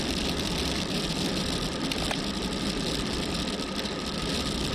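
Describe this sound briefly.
Steady, loud wind noise buffeting the microphone of an action camera mounted on a road bicycle ridden at race speed, mixed with the bike's tyre and road noise.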